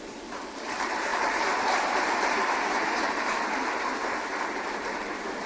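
Audience applauding, swelling up about a second in and continuing steadily.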